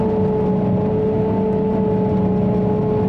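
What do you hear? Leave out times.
Krone Big X self-propelled forage harvester chopping corn under load, heard inside its cab: a loud, steady machine drone with an even whine over it.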